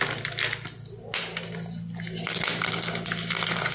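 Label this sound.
glitter bomb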